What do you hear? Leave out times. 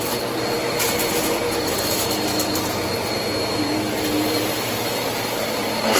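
Bissell CleanView upright bagless vacuum running steadily over carpet, with scattered bits of debris crackling and rattling up into its clear dust bin.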